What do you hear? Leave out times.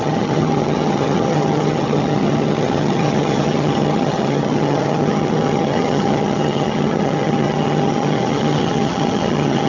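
Boeing 717's Rolls-Royce BR715 jet engines on landing and runway roll-out.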